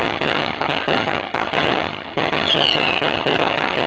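Fireworks going off in quick succession: a dense run of sharp bangs and crackles, several a second. A falling whistle cuts through about three seconds in.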